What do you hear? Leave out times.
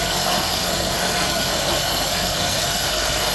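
1963 Cadillac Series 62's 390 V8, heard with the hood open, just after starting.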